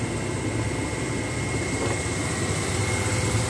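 Small motorboat's engine running steadily while under way, a low hum with a thin steady whine above it, heard from on board.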